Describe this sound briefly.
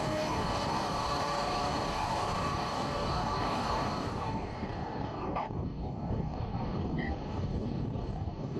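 Electric motor and propeller of an Airfield Extreme Surfer 2400mm RC glider whining steadily under heavy wind rush on the onboard microphone.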